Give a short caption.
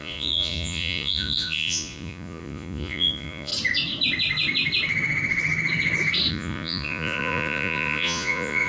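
Several small birds chirping and singing together, with rapid repeated notes and trills overlapping throughout, over faint low background noise.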